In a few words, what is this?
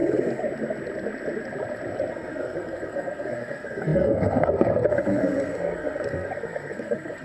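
scuba bubbles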